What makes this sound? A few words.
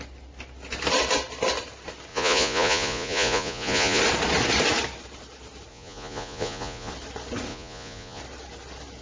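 mussel shells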